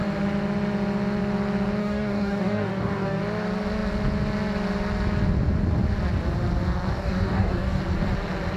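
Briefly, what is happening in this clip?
XK X380 quadcopter's motors and propellers whining steadily in flight, heard close up from the drone's onboard camera, the pitch of the hum wavering now and then.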